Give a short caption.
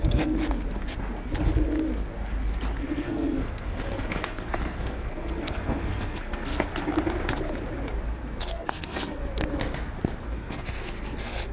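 Turkish dönek (tumbler) pigeons cooing over and over, the low coos overlapping, with scattered short clicks and scuffs.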